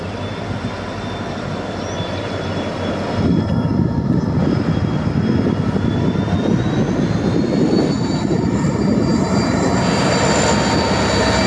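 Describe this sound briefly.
WDP4D diesel-electric locomotive, with a 16-cylinder two-stroke EMD 710 engine, approaching and passing close by under power.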